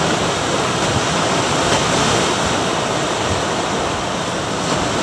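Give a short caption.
Ocean surf washing and breaking over granite shore rocks: a steady rush of seawater without separate crashes.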